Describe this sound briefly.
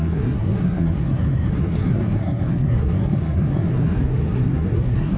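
Boeing 787-10 in flight, heard inside the cabin: a loud, steady low rumble of jet engines and rushing air.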